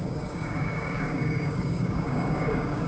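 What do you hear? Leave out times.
Gulfstream G650 business jet flying low overhead.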